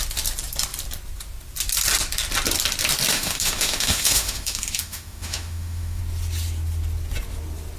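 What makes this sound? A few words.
wax pack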